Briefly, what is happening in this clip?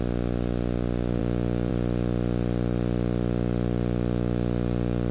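Steady electrical hum with a buzzy edge and a faint high whine above it, unchanging throughout: mains hum on the audio track of an old training videotape.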